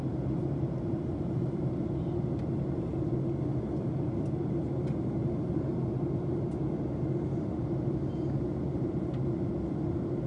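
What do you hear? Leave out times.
Steady jet engine and airflow noise inside an airliner cabin, a loud, even low rumble heard from a window seat beside a wing-mounted turbofan engine in flight.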